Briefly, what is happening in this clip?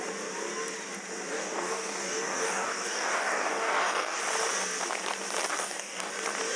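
Car engine running under load.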